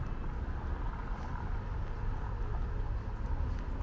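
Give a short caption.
Street traffic.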